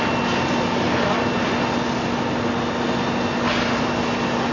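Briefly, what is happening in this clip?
Steady drone of heavy diesel engines with a constant hiss, from the fire apparatus pumping the tower ladder's water stream and the demolition excavator at the rubble.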